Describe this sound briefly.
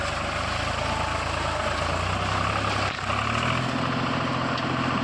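Diesel tractor fitted with iron cage wheels, its engine running steadily while working in flooded mud.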